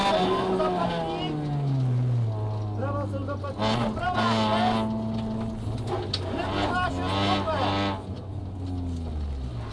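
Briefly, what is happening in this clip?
Rally car engine heard from inside the cabin at full attack, its revs climbing hard and falling away over and over through gear changes and lifts for corners.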